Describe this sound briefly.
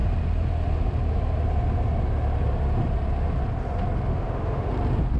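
Motorcycle engine running under way, with wind rushing over the microphone.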